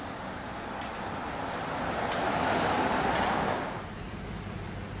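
A motor vehicle passing close by on a city street: its tyre and engine noise swells over about two seconds, peaks, then falls away about four seconds in, over a steady low traffic hum.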